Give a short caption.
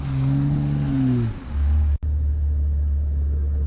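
Honda Ridgeline's V6 engine revving up.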